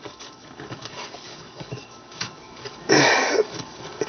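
Close-up rustling and handling noise of a camera pressed against hair and face, with one loud half-second hiss about three seconds in.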